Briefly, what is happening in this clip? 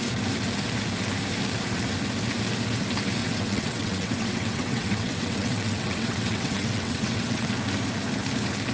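Mayao fish pieces frying in a little oil in a nonstick wok.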